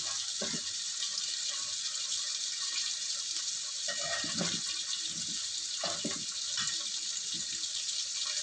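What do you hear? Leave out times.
Ground spice paste with galangal, lemongrass, lime leaves and bay leaves sizzling steadily in hot oil, frying until fragrant, with scattered clicks and knocks in the pan.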